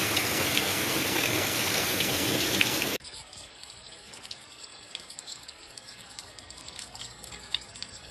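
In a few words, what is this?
rain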